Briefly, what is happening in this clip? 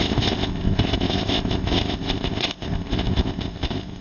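Mountain bike ridden along a dry dirt trail, recorded on a ride-along camera: wind buffeting the microphone over tyre rumble and frequent rattling knocks from the bike.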